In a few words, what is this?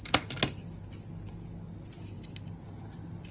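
plastic frame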